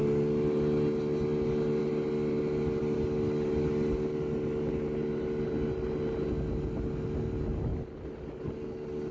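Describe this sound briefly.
50cc Chinese GY6-type scooter engine at full throttle.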